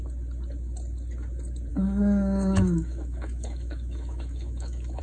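A woman's hummed "mmm" of relish, one steady note about a second long starting about two seconds in, while she chews a bite of food. Faint mouth clicks of chewing around it.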